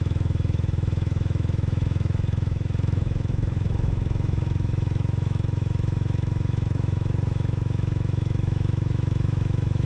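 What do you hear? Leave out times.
Motorcycle engine running steadily and loud, close to the microphone, with no change in speed.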